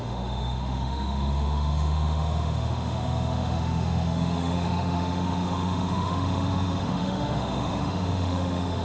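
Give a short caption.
Cummins M11E inline-six diesel of a 1996 NovaBUS RTS-06 transit bus idling steadily.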